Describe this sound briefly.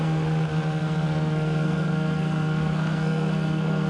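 Arctic Cat snowmobile engine heard close up from on board while riding.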